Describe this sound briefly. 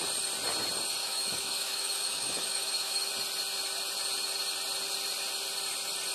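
Steady hiss with a high, even whine, the noise of aircraft turbines running on a carrier flight deck.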